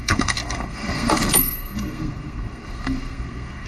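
Small metal tools and parts clicking and clinking during hand reassembly of a Shimano Stella spinning reel: a quick run of light clicks, then two sharper clinks with a brief high ring about one and a half seconds in, then a few faint ticks.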